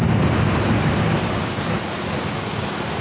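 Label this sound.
rumble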